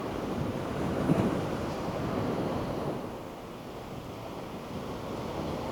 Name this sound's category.
Soundscapes > Nature